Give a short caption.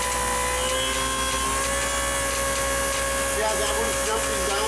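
MSD Mag 44 magneto ignition test bench running and firing a row of spark plugs, giving a pitched mechanical whine.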